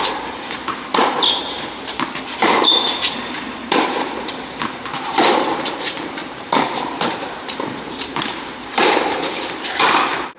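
Tennis rally: the ball is struck by rackets and bounces on the hard court, a sharp pop every second or so, each ringing on in the large hall. Brief high squeaks of tennis shoes on the court come between shots.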